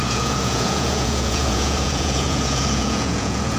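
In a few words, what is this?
vehicle engine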